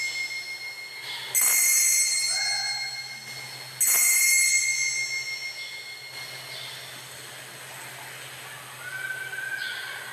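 Small altar bell struck twice, about one and a half and four seconds in, each strike ringing out and fading slowly, with the fading ring of an earlier strike at the start. This is the bell rung at the elevation of the consecrated host at Mass.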